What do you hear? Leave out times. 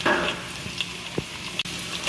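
Oil sizzling in a kawali as chopped garlic and onion fry, with a spatula scraping and knocking against the pan.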